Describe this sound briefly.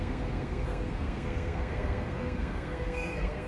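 Lisbon Metro train running on its rails: a steady low rumble.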